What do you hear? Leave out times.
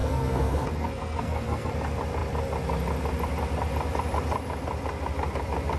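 Heavy diesel engine of earthmoving machinery running steadily, with a low pulsing engine note.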